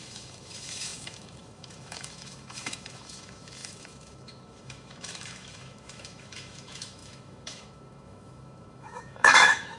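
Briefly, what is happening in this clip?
Water boiling in a stainless steel pot.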